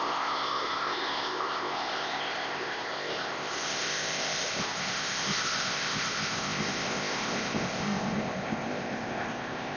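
Carriages of a steam-hauled train rolling past close by, with a steady hiss of escaping steam that gets louder about four seconds in and eases off after a few seconds.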